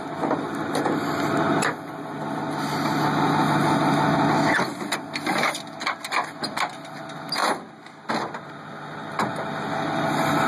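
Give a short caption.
Ford F-250 Powerstroke diesel engine idling steadily.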